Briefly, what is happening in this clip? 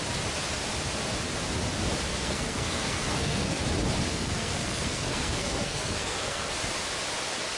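Water gushing from the discharge outlets of the Tsujun Bridge, a stone arch aqueduct bridge, and crashing into the river below: a steady rushing.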